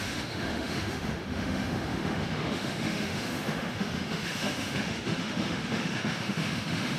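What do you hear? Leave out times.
Freight train of tank wagons passing close by.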